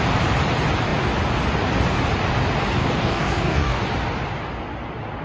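Tohoku Shinkansen bullet train passing through the station at high speed on the through track: a loud, steady rushing roar of air and wheels that fades over the last two seconds as the tail goes by.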